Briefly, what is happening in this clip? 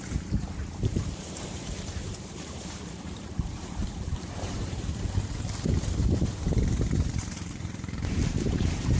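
Wind buffeting the microphone at sea, a low rumbling noise over a faint steady low hum.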